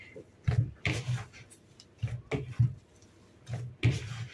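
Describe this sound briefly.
Hands kneading cookie dough in a plastic bowl: irregular soft thumps and knocks as the dough is pressed and turned, with some rubbing.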